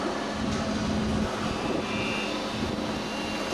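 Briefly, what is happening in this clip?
Berlin S-Bahn class 480 electric multiple unit running into a station and slowing, a steady running and rolling noise.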